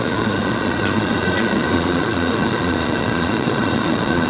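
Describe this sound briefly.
Steady roar of a propane burner heating a large aluminum crab-boil pot.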